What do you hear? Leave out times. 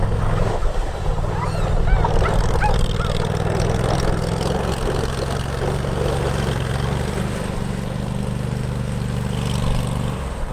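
Argo 6x6 amphibious vehicle's engine running as the tracked machine tries to push across a fast-flowing stream, its revs stepping up and down.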